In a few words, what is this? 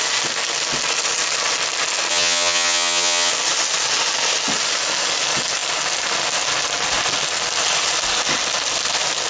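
frying pan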